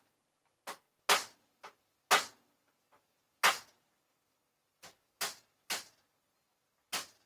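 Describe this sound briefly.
A metal utensil knocking and clinking against a cooking pot at the stove: about fourteen sharp taps at an uneven pace, with short pauses between them.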